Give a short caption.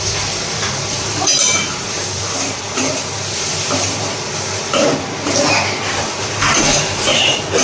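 A flat metal spatula scraping and clinking against a metal kadai while stirring a paneer, sweet corn and capsicum stuffing. The strokes come irregularly.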